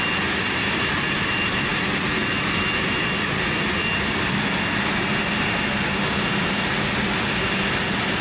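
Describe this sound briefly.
Steam shrink tunnel and hot air dryer running: a steady rush of steam and blown air, with a thin high whine held throughout.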